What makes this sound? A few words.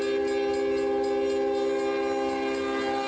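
freight train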